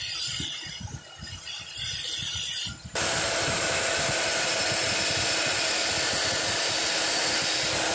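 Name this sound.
belt sander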